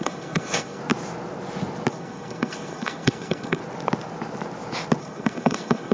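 Stylus tapping and clicking on a tablet's glass screen during handwriting: a string of irregular sharp taps, several a second.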